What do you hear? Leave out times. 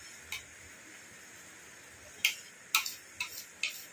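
Spoons clicking and tapping against plates as two people cut into and eat soft doi bora.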